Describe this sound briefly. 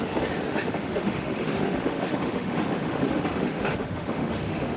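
ER9T electric multiple unit running at speed: a steady rumble of wheels on the rails with clickety-clack over the rail joints.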